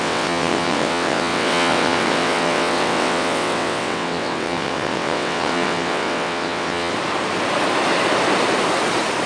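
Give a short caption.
Small ocean waves breaking and washing up a sandy beach, a steady hiss of surf that swells several times.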